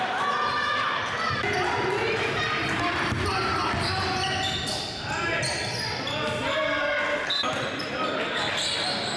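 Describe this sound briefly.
Basketball dribbled on a hardwood gym floor, with players' voices calling out over the bounces. The sound echoes around a large gym.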